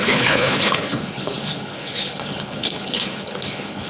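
Wire whisk beating a runny egg batter in a bamboo bowl, a soft rapid swishing that stops about a second in. A few light clicks follow.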